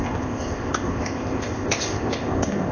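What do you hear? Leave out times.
Adult cat suckling milk from a feeding bottle.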